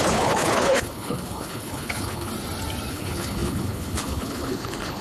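A louder mixed sound cuts off abruptly about a second in. It gives way to the low, steady hiss of a portable gas stove burner under a pot of fish-cake skewers, with a single click near the end.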